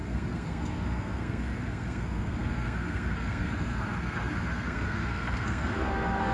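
Low rumble of an EMD GP40-2LW diesel locomotive approaching, slowly growing louder. About five and a half seconds in, a steady chord of several notes begins: the locomotive's horn sounding for the crossing.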